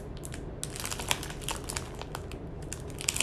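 Gift packaging crinkling and rustling as it is handled and opened, in a string of irregular crackles that grow busier about half a second in and again near the end.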